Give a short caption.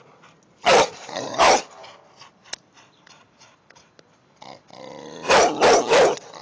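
A dog barking in short runs of one to four loud barks, with pauses between the runs.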